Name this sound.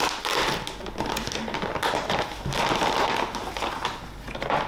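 gift wrapping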